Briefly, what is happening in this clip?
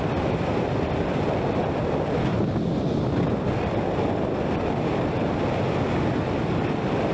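Steady rush of wind buffeting the microphone of a scooter riding at highway speed, blended with road noise.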